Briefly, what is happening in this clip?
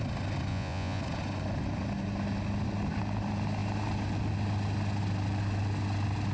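Single-engine hovercraft running, its lift fan and twin propellers making a loud, steady drone of air and engine noise.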